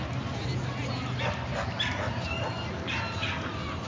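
A dog giving several short, high-pitched yips and barks over background chatter.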